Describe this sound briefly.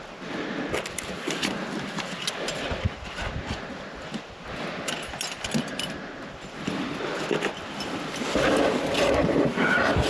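Metal climbing gear, carabiners and cams on the harness rack, jingling and clicking as the climber moves up a granite crack, over rustling and scraping against the rock.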